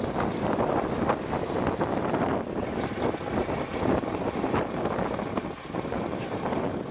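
Mack E7 12-litre diesel engine of a semi truck running, heard outdoors with wind buffeting the microphone.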